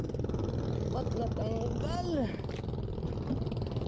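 A boat engine running steadily. A voice calls out in a few rising-and-falling cries a little after a second in.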